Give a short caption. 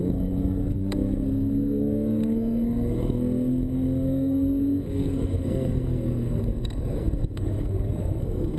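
Porsche 911 Carrera S flat-six engine heard from inside the cabin under hard track driving. Its pitch climbs under acceleration and drops at each gear change or lift, several times over, above a constant rumble of road and tyre noise.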